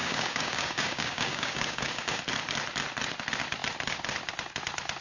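Heavy small-arms fire from several soldiers' rifles shooting at once: a continuous rapid string of sharp shots, many a second, that stops suddenly near the end.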